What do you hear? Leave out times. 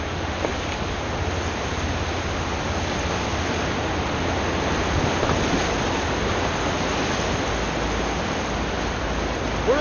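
Whitewater rapids rushing steadily around a moving raft, an even wash of river noise with no distinct events.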